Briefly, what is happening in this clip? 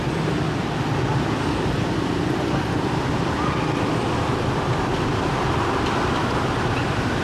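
Steady outdoor background rumble, mostly low, with no distinct event standing out.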